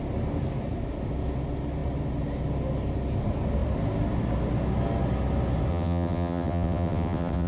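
City bus engine running and the bus body rumbling, heard from inside the passenger cabin. It grows louder about halfway through as the bus speeds up.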